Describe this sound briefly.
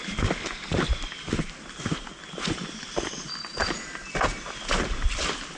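Footsteps on a dirt forest trail strewn with dry leaves and twigs, irregular steps with occasional sharper crunches.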